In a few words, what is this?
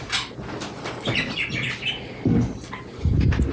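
water tap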